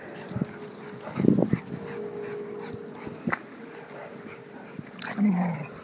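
A Boston terrier and a lurcher playing rough together, giving a few short dog vocalisations: one burst about one and a half seconds in and another near the end.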